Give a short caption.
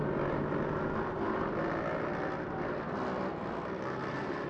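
Diesel engines of an armored vehicle column running steadily.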